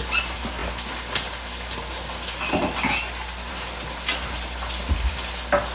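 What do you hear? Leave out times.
Gloved hands tossing sauce-coated glass noodles and vegetables in a stainless steel bowl: wet squishing with scattered light crackles and taps.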